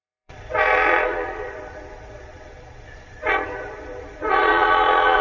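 Locomotive horn sounding a long blast, a short blast about three seconds later, then a second long blast, over a steady low rumble.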